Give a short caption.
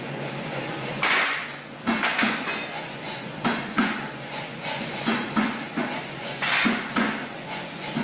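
Copper hammer striking a forged steel finial bar against a steel straightening block, to correct its straightness.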